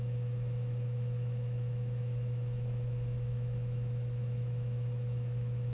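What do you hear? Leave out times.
A steady low hum with a faint higher tone above it, unchanging throughout.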